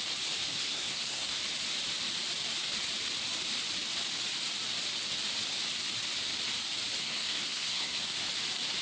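Water jets of a plaza floor fountain spraying up and splashing back onto the pavement: a steady, loud rush of falling water.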